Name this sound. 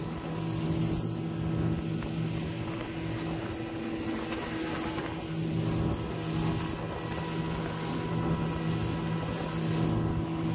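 boat motor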